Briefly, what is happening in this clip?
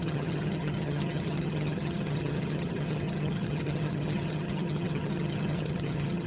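Cammed 2009 Dodge Challenger SRT8's 6.1 Hemi V8, fitted with an Inertia SRT Max Plus cam, catless midpipes, no resonator and stock mufflers, idling steadily after a cold start, heard from behind the exhaust tips. The engine is not revved.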